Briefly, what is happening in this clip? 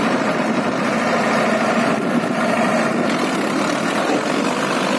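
Mahindra Arjun Ultra-1 555 DI tractor's four-cylinder diesel engine running steadily under load as the tractor, bogged in deep mud, strains to drive out.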